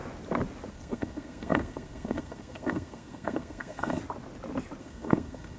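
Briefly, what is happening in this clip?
Water slapping and splashing against a fishing kayak's hull.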